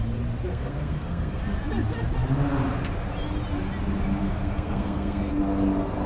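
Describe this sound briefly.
A car engine running steadily at low revs, with people talking in the background.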